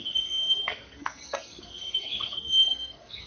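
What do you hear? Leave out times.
Metal clanks and clicks from hand work on a stopped heavy lathe's large chuck.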